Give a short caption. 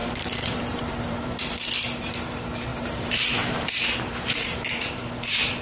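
Band-type piston ring compressor being opened up with its ratchet key: short metallic clicks and rattles of the ratchet and steel band, coming in scattered bunches.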